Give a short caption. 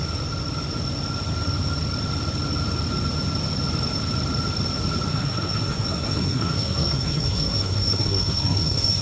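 Norfolk Southern diesel locomotives approaching on a freight train, their low engine rumble growing steadily louder as they near. A steady high-pitched wheel squeal runs over it.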